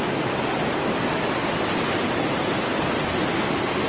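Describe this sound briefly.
Waterfall rushing: a steady, dense sound of falling water that does not change.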